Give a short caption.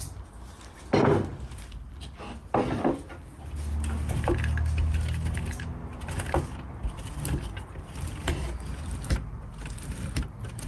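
A few knocks of things being handled on a wooden table.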